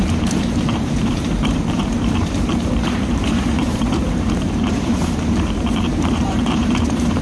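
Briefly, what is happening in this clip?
Busy supermarket ambience: a shopping trolley rattling as it is pushed along the floor, many small clatters over a steady low hum, with faint shoppers' voices.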